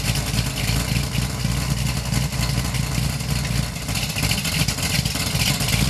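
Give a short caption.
First-generation Chevrolet Camaro's engine running, heard from close behind its exhaust.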